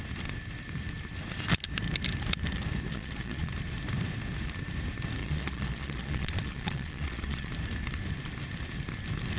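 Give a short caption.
A 2001 Kawasaki ZX-6R's inline-four engine running at a steady cruise, heavily mixed with wind rushing over the microphone.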